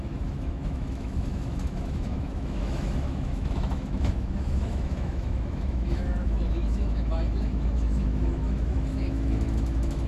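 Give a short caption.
Cabin noise of a BRT bus on the move: the engine and drivetrain running over road rumble.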